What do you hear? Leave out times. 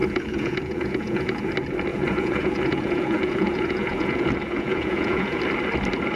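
5-inch gauge Blowfly miniature steam locomotive running along its track, heard close to its wheels and side: a steady, loud mix of running noise.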